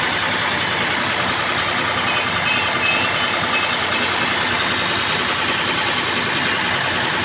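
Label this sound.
tractor engine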